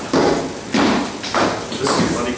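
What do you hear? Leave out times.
Hard-soled shoes walking across a wooden stage.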